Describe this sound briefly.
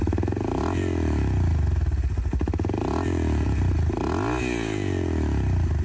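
Yamaha TT-R 230's single-cylinder four-stroke engine running warm through a full DR.D aftermarket exhaust, freshly rejetted, idling and blipped up and back down several times on the throttle.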